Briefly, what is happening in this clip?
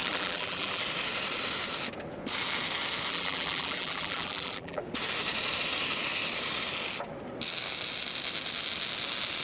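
Electric arc welder crackling steadily as steel ripper shanks are welded to a heavy steel frame.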